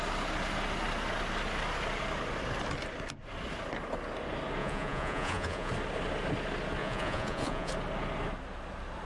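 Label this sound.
air blow gun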